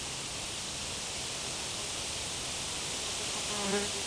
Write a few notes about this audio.
The sounds of a sunny afternoon in the Chengwatana State Forest